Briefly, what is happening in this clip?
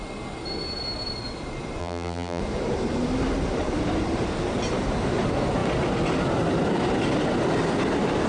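R68A subway train pulling out of a station and picking up speed past the platform.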